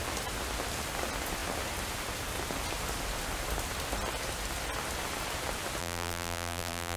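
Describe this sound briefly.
Steady rainfall: an even, continuous hiss with a few faint drop ticks.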